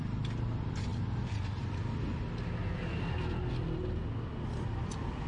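Steady rumble of road traffic passing close by, with a few sharp clicks and taps scattered through it.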